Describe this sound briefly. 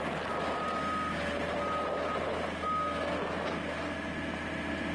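John Deere 322 skid steer's 3.0 L five-cylinder turbo diesel running steadily as the machine drives across gravel.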